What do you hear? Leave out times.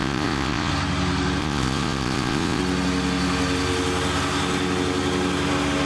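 Kubota B2601 compact tractor's three-cylinder diesel engine running steadily under mowing load, with the mower deck cutting tall grass as the tractor drives past.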